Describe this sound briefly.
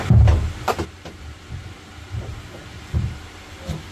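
Bumps and scrapes of a plastic freshwater tank being shifted and pushed into its floor compartment by hand.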